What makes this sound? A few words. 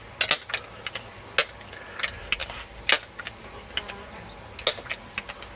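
clicks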